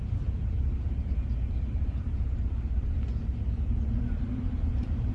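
SUV engine running, a low steady rumble with a faint hum over it.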